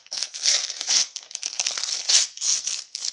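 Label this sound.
wrapping paper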